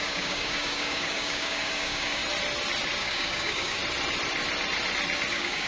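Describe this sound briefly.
Horizontal band sawmill sawing through a teak log, its blade and drive running steadily in one continuous, unbroken machine noise with a high, whining edge.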